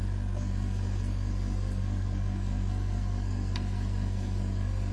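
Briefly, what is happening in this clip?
Steady electric machine hum with a strong low drone, running evenly without change.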